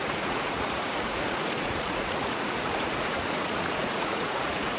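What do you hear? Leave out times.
Shallow river water rushing steadily over a gravel riffle, a continuous even rush.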